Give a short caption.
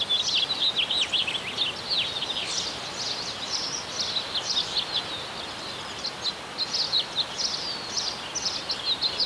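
Many small birds chirping and singing at once, a dense run of overlapping high chirps over a steady hiss.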